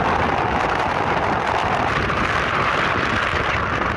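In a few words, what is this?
wind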